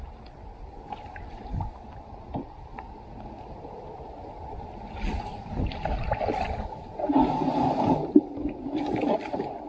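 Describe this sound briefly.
Open canoe being paddled in the rain: paddle strokes splashing in the water, irregular knocks of the paddle against the hull, and a steady low wash of rain and wind. The strokes and splashes come in louder stretches.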